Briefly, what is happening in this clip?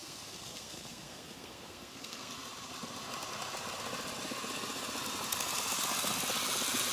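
KATO N-gauge D51 498 model steam locomotive running on its track.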